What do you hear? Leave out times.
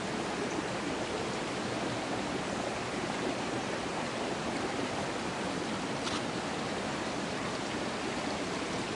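Running water of a forest stream, a steady even rushing.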